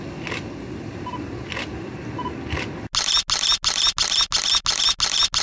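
DSLR camera shutter clicks: four single shots about a second apart with faint short beeps between them, then a loud, fast series of about ten shutter clicks, roughly three a second.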